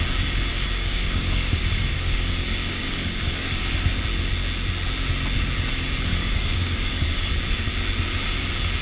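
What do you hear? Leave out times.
A boat's outboard motor running steadily at trolling speed, with water rushing along the hull.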